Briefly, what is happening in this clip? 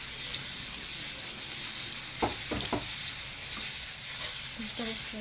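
Floured cauliflower croquettes sizzling steadily in hot oil in a frying pan.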